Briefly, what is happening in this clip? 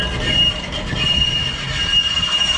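Yellow Budapest trams running on curved street track with a low rumble.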